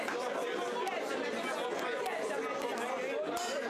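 A congregation praying aloud all at once, many voices overlapping into a steady, unintelligible din with no pauses.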